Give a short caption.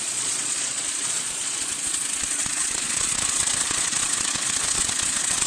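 Automatic paper straw counting and packing machine running: a steady mechanical din of dense, fast rattling and clicking with a high hiss over it.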